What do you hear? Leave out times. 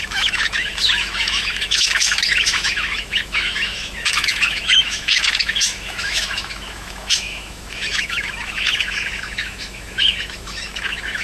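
Budgerigars warbling.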